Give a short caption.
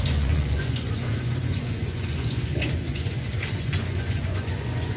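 Chopped onions sizzling in hot mustard oil in an iron karahi, with a few sharp pops, the sizzle slowly dying down as the oil cools around the onions.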